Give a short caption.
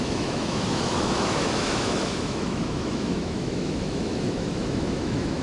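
Ocean surf breaking and washing up a sandy beach, with wind rumbling on the microphone.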